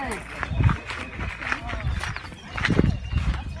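Indistinct voices of people talking, with a couple of low thumps about a second in and near three seconds.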